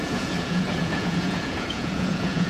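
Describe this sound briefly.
PT INKA-built broad-gauge passenger coaches rolling past close by, their wheels clattering and rumbling on the rails. The sound holds steady.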